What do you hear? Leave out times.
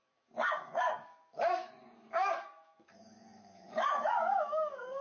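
Two miniature schnauzers barking in rapid runs of short, high barks with brief pauses between runs, plus a couple of longer drawn-out vocal sounds in between.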